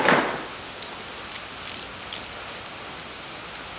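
A short loud rustling clatter, then a few scattered clicks of a ratchet wrench tightening the valve cover bolts on a Daewoo Nexia's 1.5 E-TEC engine, over a steady hiss.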